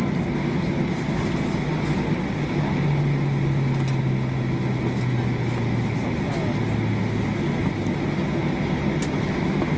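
Boeing 737-800 cabin noise on the ground after landing: the steady drone of its CFM56 engines and airflow, heard from inside the cabin, with a low hum that slowly drops in pitch midway as the engines wind down.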